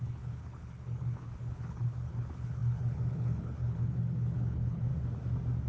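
A motor yacht's engines running steadily underway, a low drone with the rush of water from the hull and wake.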